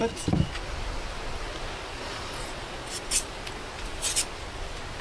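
A small knife scraping and cutting a pale plant stalk: two sharp clicks right at the start, then a few short scratchy strokes about two and a half to four seconds in.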